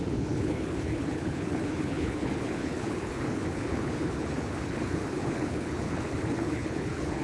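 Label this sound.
rushing water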